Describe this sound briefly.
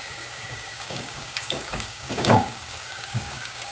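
Eggplant-and-chicken balls (bola-bolang talong) frying in oil in a small saucepan: a steady sizzle broken by irregular sharp pops and crackles.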